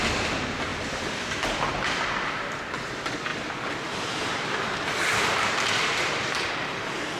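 Ice hockey play in an arena: a steady hiss of skates on the ice with scattered sharp clacks of sticks and puck, and a louder swell of hiss about five seconds in.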